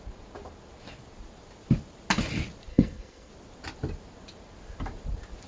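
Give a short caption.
Scattered light knocks and bumps of wood as a frame of wooden slats is handled and fitted into a window frame, to be tapped tight.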